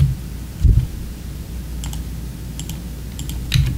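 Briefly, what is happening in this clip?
Sparse, isolated keystrokes on a computer keyboard.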